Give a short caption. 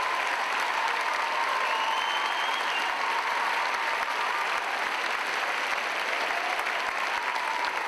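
Large audience applauding steadily and loudly without a break, with a few faint voices calling out above it.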